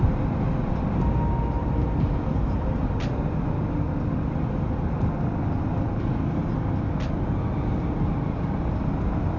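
Motorcycle engine running at a steady cruising speed, mixed with steady road and wind noise, with a few faint ticks.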